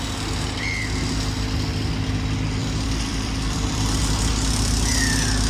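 Motorised bike engine idling steadily in the background, a low continuous hum, with two short high chirps over it, one about half a second in and one near the end.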